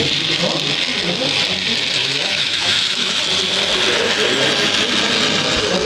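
Indistinct chatter of several people talking over a steady hiss, with a laugh about four and a half seconds in.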